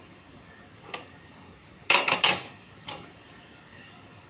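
Sharp clicks and clanks of a non-stick cooking pot being set down on the metal pan supports of a gas hob: a light click about a second in, three quick loud clanks about two seconds in, and one more shortly after.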